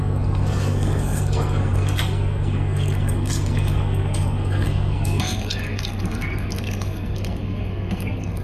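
A person chewing soft instant noodles at close range, with small clicks of chopsticks and a fork on a ceramic plate. A steady low hum sits underneath and becomes quieter just past halfway.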